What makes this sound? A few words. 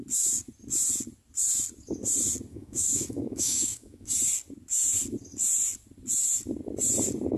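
myna nestling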